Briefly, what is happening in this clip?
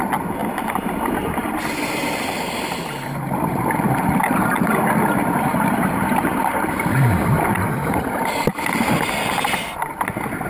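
Underwater sound through a GoPro housing: a steady muffled rush scattered with small clicks.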